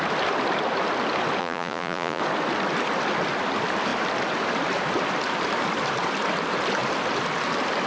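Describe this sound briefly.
Fast-flowing river rushing steadily.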